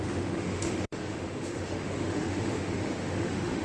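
Steady room noise, a low hum with hiss, broken by a brief dropout to silence about a second in.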